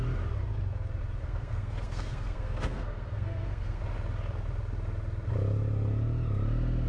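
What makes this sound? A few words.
engine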